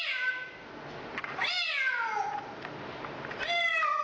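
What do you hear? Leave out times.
African grey parrot mimicking a cat's meow.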